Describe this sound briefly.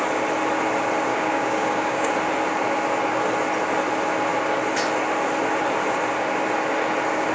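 Lucas model 41 horizontal boring mill running steadily with several steady whining tones, its boring bar cutting a pin bore through the steel quick attach.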